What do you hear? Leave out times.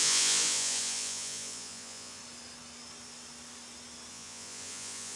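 Quadcopter's four brushless motors (KDA 20-28M on SimonK ESCs) spinning 10-inch propellers in flight, a steady buzzing drone with a held tone.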